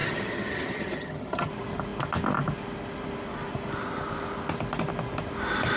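Scattered light clicks and knocks of handling as the camera is moved, a few in quick succession about two seconds in and more near the end, over a faint steady hum.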